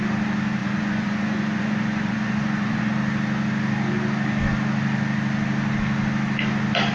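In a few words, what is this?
mouse click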